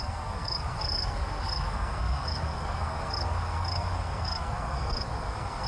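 Short high chirps at one steady pitch, repeating about every half second and sometimes in pairs, like a chirping insect. They sit over a low steady hum in a background ambience.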